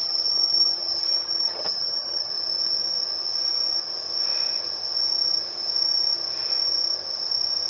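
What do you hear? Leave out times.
Crickets chirring in one continuous, steady high trill.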